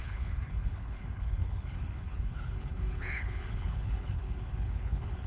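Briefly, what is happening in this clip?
Low, uneven rumble of wind buffeting the phone's microphone.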